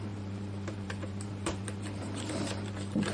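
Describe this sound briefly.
Small Phillips screwdriver driving screws back into a laptop's drive support bracket: scattered faint clicks and ticks of the bit against the screws and metal, a few sharper taps among them, over a steady low hum.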